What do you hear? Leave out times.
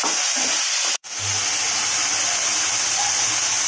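Chopped tomatoes and onions sizzling in hot oil in a pan.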